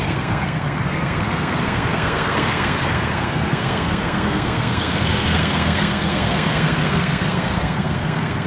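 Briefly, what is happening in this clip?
Road traffic: motorcycles and cars passing on a city road, with a steady low engine hum.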